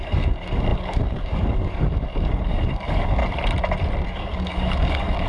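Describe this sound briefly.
Mountain bike riding a dirt singletrack, heard from a camera on its seat post: a steady low rumble of tyres and frame, with frequent clicks and rattles as it rolls over bumps.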